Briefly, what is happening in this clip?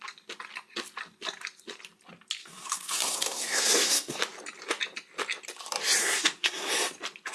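Close-miked eating sounds of a person chewing and crunching mouthfuls of spicy bibimbap and kimchi, with many quick wet mouth clicks.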